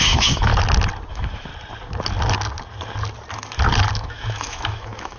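Mountain bike knocking and rattling over rocky ground, in irregular clatters, over a low uneven rumble of buffeting on the GoPro's microphone.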